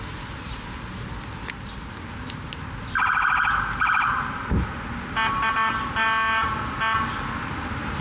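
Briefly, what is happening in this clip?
Horns honking in several short blasts as a police-escorted line of cars approaches.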